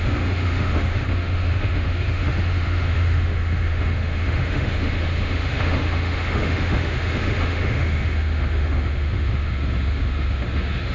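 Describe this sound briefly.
Honda NC750X parallel-twin motorcycle engine running at road speed, a steady low drone, with wind rushing over the microphone.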